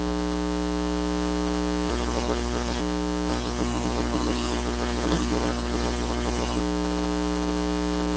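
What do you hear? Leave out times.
Steady electrical mains hum with a buzzy row of overtones, unchanging throughout and with no other sound over it.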